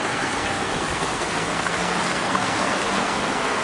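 Steady wash of traffic noise on a wet road, with cars' tyres rolling through water-filled potholes and mud. A faint engine hum rises and then fades out again across the middle.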